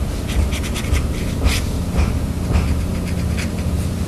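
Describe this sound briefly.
Dry-brush watercolor strokes: a brush carrying little water scratching in short strokes across watercolor paper.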